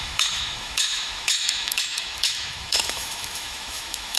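Hatchet striking and splitting firewood into kindling: a quick run of sharp, cracking chops about two a second, then a pause and one last strike near the end.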